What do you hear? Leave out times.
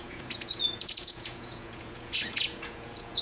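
Caged blue-headed robin singing.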